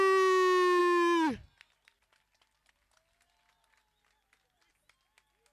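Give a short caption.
An announcer's voice stretching the winner's name into one long held call.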